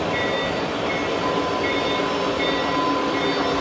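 Lionel O-gauge model trains running on three-rail track: a steady rumble of wheels and motors, with short thin high tones coming and going over it.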